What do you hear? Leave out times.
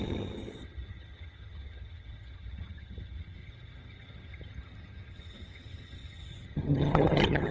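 Scuba regulator exhaust bubbles from a diver breathing underwater.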